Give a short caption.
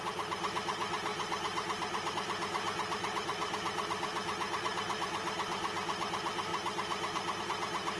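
Piston air compressor running steadily with a fast, even pulsing beat.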